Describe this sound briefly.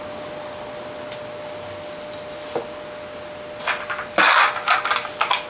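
Screwdriver working on a Ford F100 carburetor body: a few faint metal clicks.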